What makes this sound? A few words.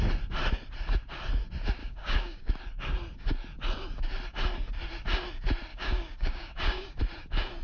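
breathing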